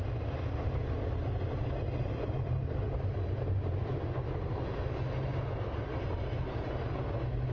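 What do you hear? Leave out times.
Double-stack intermodal container cars of a long freight train rolling past at steady speed: a continuous rumble of steel wheels on rail, with faint clicks throughout.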